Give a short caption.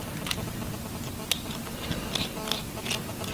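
Scattered small clicks and light ticks of a precision screwdriver backing tiny screws out of the metal back plate of an iPhone 6 screen assembly.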